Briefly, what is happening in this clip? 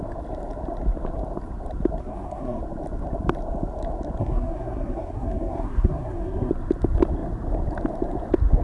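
Muffled water noise picked up by a camera just below the surface.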